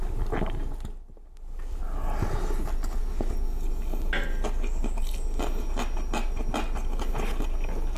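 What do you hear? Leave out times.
Close-miked chewing and mouth smacking of a person eating rice and roast chicken by hand, full of small wet clicks, over a steady low hum.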